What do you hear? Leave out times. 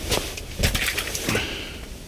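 Close handling noises: a few sharp knocks and clicks.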